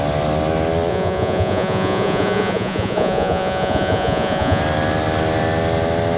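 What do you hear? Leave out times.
Yamaha SS motorcycle engine pulling away and accelerating through the gears.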